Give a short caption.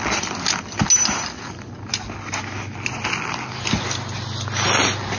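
Scattered light clicks and rustling of climbing hardware as a rope ascender is pushed up a fixed rope and cinched tight.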